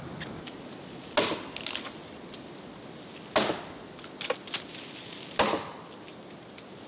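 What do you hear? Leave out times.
Dry dead branches being snapped for firewood.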